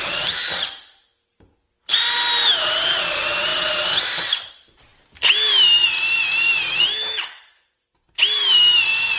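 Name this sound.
cordless drill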